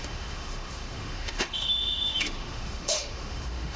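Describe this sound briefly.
Steady road traffic rumble.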